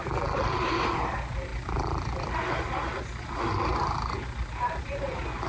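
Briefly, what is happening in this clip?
A domestic cat purring faintly and steadily.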